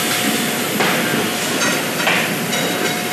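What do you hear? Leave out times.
Oak barrel staves and a steel hoop knocking sharply a few times as the hoop is worked down over a newly raised barrel, over the steady noise of cooperage machinery.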